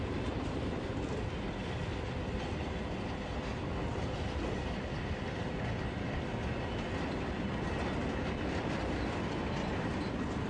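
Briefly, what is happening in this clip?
A long, heavy freight train of covered sliding-wall wagons rolling past close by, a steady loud rumble of wheels on the rails.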